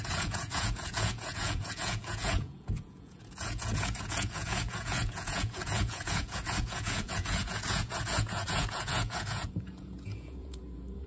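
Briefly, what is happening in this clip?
An onion being grated by hand on a stainless steel box grater.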